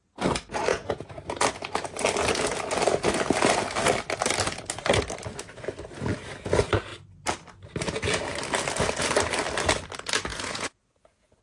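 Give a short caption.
Toy packaging torn open and crinkled by hand.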